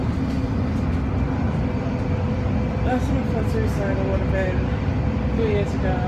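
Steady low rumble of a bus's engine and running gear heard inside the passenger cabin. Voices talk in the background from about halfway through.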